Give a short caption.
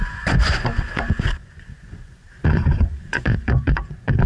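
Enduro dirt bike engine given short bursts of throttle as it climbs over rocks close by.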